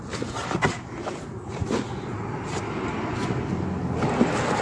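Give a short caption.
Rummaging by hand through a cardboard box of baseball caps: soft rustling and scraping of fabric and cardboard, with a few scattered light knocks.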